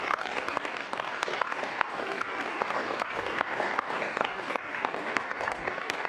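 Audience applauding, a steady mass of handclaps.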